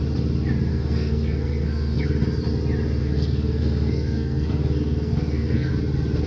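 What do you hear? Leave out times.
A motor engine running steadily at an even low hum, with short faint high chirps scattered over it.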